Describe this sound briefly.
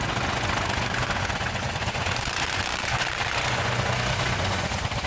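Several ATV engines running at low revs in a steady drone.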